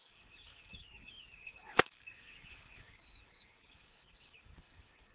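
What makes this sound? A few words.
whip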